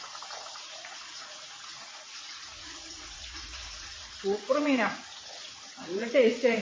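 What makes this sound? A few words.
voice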